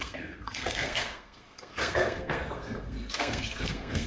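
A small metal blade scraping and cutting filler off a plaster ceiling in several short, irregular strokes, with flakes of old filler and black mastic coming away.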